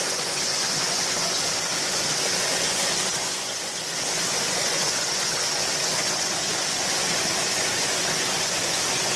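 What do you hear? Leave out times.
Steady rush of water splashing into a koi pond, churning the surface into bubbles and foam.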